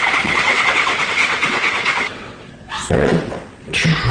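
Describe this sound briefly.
Plastic shaker bottle of pre-workout drink being handled and shaken. There are two spells of dense rattling noise.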